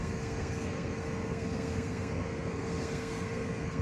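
Electric commuter train running, heard from inside the passenger car: a steady rumble with a constant hum over it.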